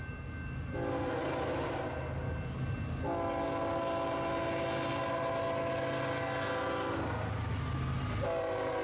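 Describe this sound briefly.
BNSF diesel freight locomotive's air horn sounding a series of long blasts as it approaches a grade crossing, with the engines' low rumble growing beneath. Steady ringing of the crossing warning bells runs under it.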